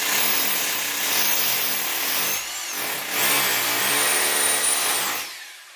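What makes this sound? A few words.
rotary hammer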